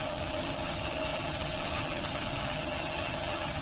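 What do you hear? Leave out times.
Mobile Dimension portable sawmill running steadily while its circular saw cuts along a squared log, an even engine drone with a constant high whine over it.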